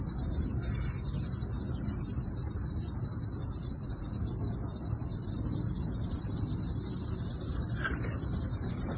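Steady, high-pitched insect chorus trilling without a break, over a faint low rumble, with a short faint chirp near the end.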